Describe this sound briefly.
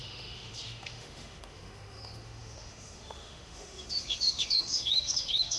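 A flock of small songbirds calling.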